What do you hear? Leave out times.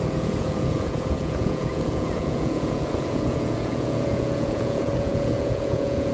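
Motorboat engine running steadily at towing speed, pulling tubes through the water, with a rush of water and wind. Its engine tones shift slightly in pitch a few times.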